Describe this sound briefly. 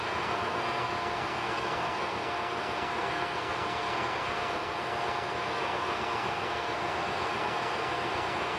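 Diesel engine machinery running steadily and loudly, an unchanging engine-room din with a constant high whine over it.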